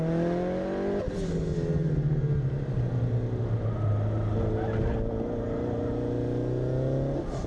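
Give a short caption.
A tuned, turbocharged Lancia Delta Integrale 16v engine at full throttle on track. The revs climb and drop again and again through upshifts, with a few sharp cracks at the shifts.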